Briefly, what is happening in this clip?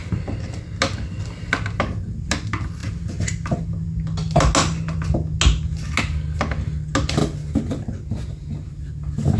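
Screwdriver turning out the small JIS screws of an Echo CS-271T chainsaw's plastic top cover: scattered light clicks and scrapes.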